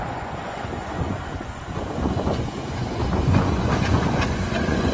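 Light road traffic over a railway level crossing: motorcycle engines and a car driving across, growing louder from about two seconds in as motorcycles pass close.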